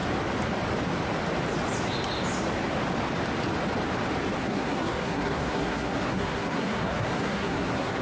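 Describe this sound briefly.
Steady, even outdoor hiss of forest background noise.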